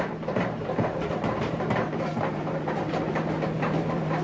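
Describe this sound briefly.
Mechanical power hammer pounding a red-hot steel bar, a rapid, even run of metal blows over a steady hum.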